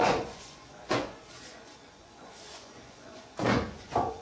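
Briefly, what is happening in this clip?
Household knocks and bangs of cupboard doors and objects being handled: about eight sharp, separate bangs at irregular intervals.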